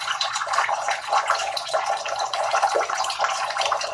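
Bathroom faucet running a thin, steady stream of water into the sink basin, splashing near the drain.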